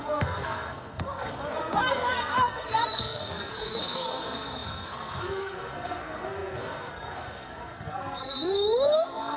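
Basketball game in a gym hall: a ball bouncing with a couple of sharp knocks near the start, high sneaker squeaks on the court floor, and shouting voices echoing in the large room.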